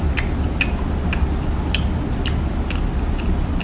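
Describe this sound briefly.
A person chewing instant noodles close to the microphone, with small wet mouth clicks.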